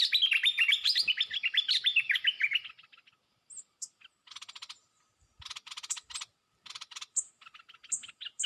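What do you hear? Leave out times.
Stripe-throated bulbuls singing and chattering in bouts broken by short pauses.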